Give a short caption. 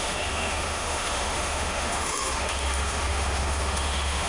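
Steady low mechanical hum with an even hiss over it.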